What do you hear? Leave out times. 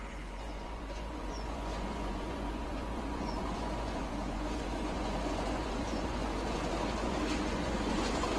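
Diesel-hauled train of Class 37 locomotives and coaches passing.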